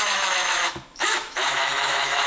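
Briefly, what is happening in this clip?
Cordless drill-driver driving a waxed wood screw through a guitar bridge plate into the body, in three runs: a short one, a long one in which the motor pitch slowly sinks as the screw bites in, and a short final one to seat it.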